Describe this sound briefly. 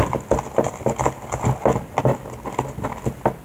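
Sticky homemade glue slime clicking and squelching as a hand kneads and pulls it in a plastic cup, with the slime just starting to form.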